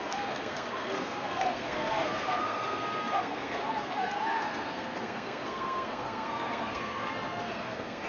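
Ballpark crowd noise: a steady hum from the stands with scattered voices of fans calling out.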